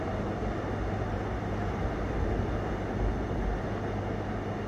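Seoul Subway Line 4 electric train running through a station without stopping: a steady rumble and rolling noise of steel wheels on the rails, with the last car going by near the end.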